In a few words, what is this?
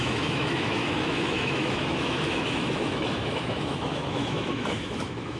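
freight train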